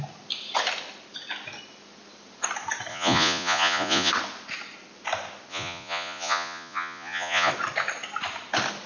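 Typing on a computer keyboard: a run of quick, irregular keystroke clicks, busiest in the middle and thinning out near the end.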